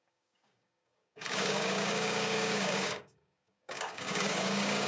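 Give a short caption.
Consew 226 industrial walking-foot sewing machine sewing, test-stitching after its bobbin case, tension assembly and walking feet were replaced.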